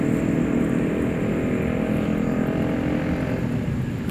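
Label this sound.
traffic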